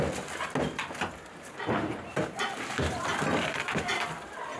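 Steel pry bar knocking and levering wooden formwork boards loose from a cast concrete slab edge. About half a dozen sharp knocks come at irregular intervals.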